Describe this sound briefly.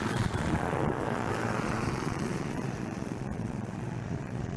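Engine of a small motorized outrigger canoe (bangka) passing close by.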